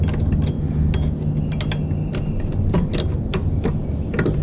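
Irregular sharp metallic clicks and taps, about a dozen, from hand tools and hardware (washer, nut, carriage bolt) being fitted back on a mower deck's belt idler, over a low steady hum.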